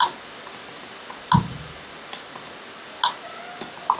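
Five faint, separate computer keyboard key clicks, spread unevenly over a few seconds, during code editing.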